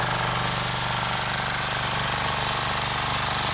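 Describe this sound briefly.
Rotakt rotary tiller's single-cylinder engine running steadily under load, its tines churning through the soil.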